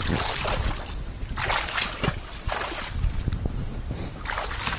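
Splashing and sloshing in shallow water from someone moving through a flooded field, coming in a few irregular bursts, with a steady high-pitched background hum throughout.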